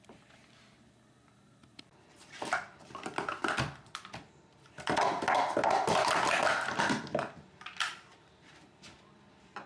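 Plastic sport-stacking cups clattering in rapid runs of clicks as they are stacked up into three pyramids and brought back down in a 3-3-3 sequence, the densest run in the middle, followed by a few scattered single clicks of cups.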